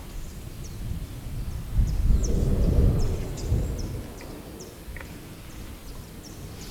Soundscapes > Nature
Poás Volcano Wildtrack
This ambience was recorded next to the volcano's crater.